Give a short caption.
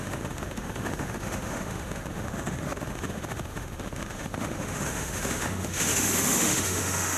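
A light jump plane's engine drones steadily under heavy wind noise at the open door.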